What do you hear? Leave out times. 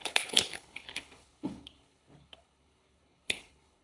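A chocolate bar's plastic wrapper crinkling and tearing as it is opened by hand, in several bursts of crackling.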